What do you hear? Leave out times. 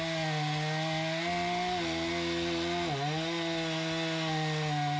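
Stihl MS460 Magnum two-stroke chainsaw with a 27-inch bar running at full throttle as it cuts through a log, its pitch dipping briefly several times as the chain takes load.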